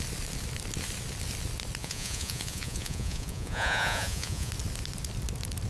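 Wood fire crackling with scattered sharp pops over a low steady rumble, with a brief louder hiss about three and a half seconds in.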